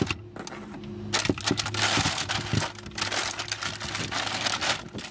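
Jumper cables being handled: the insulated cables rustling and rubbing, with sharp clicks of the metal clamps, over a steady low hum.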